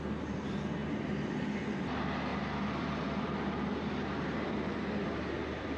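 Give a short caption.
Steady low engine hum of a standing passenger train.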